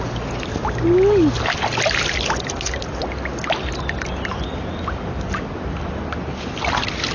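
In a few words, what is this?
water splash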